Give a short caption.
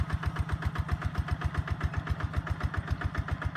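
Two-wheel walking tractor's single-cylinder diesel engine chugging steadily as it pulls a plough through a rice paddy.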